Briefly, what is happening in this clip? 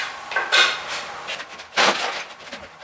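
Wooden parts and tools being handled on a wooden workbench: a few separate knocks and short scrapes.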